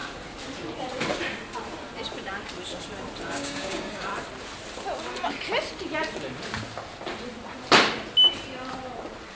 cologne, zeppelinstrasse, kaufhaus, schreibwarenabt
soundmap: köln/ nrw
schreibwarenabteilung eines kaufhauses am mittag - gespräche, kassenpiepsen, raumatmo, schritte
project: social ambiences/ listen to the people - in & outdoor nearfield recordings - listen to the people